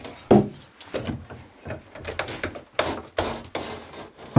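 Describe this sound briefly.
Old drywall being broken and torn off closet wall framing. Scattered sharp knocks come first.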